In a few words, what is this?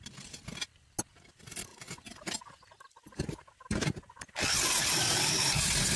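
power tool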